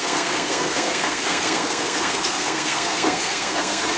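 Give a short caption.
Rain falling steadily, an even hiss of water with faint patter of drops.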